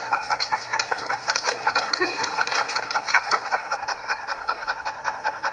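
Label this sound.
dog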